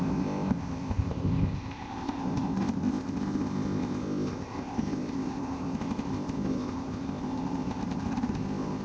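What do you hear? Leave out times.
A motor vehicle's engine running, its pitch wandering up and down.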